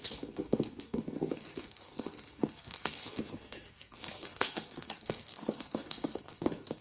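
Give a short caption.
Packaging crinkling and tearing as a headphone box and its case are unwrapped and handled. Irregular rustles and clicks.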